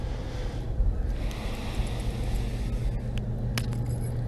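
Steady low background rumble with a constant low hum, and two small clicks about three and a half seconds in.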